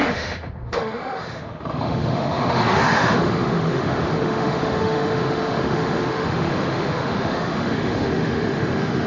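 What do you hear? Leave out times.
Loud, steady running of ship's diesel machinery, full of fixed hums.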